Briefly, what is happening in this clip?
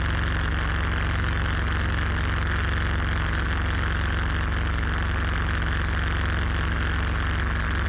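Predator 212cc single-cylinder four-stroke engine running steadily and loudly at an unchanging speed, driving the canoe's inboard shaft and propeller while under way.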